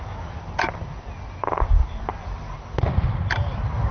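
Aerial fireworks going off: several separate sharp bangs and pops, the loudest about three seconds in.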